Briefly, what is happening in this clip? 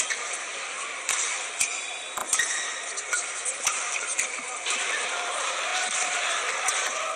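Badminton play in a crowded hall.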